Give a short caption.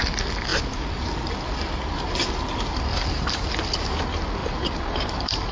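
Close-miked mouth sounds of biting and chewing a large steamed dumpling with an oily, savory filling.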